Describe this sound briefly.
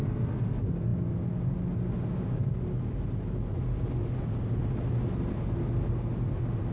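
Inside the cabin of a 2014 VW Golf VII R at speed: its turbocharged 2.0-litre four-cylinder pulls under full throttle.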